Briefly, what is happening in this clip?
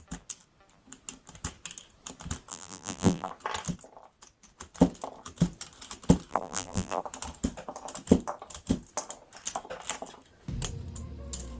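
Keycaps being pried off a mechanical keyboard with Cherry MX Brown switches, one after another: a rapid, irregular run of sharp plastic clicks and snaps as each cap pops off its switch stem and clatters onto the rubber mat.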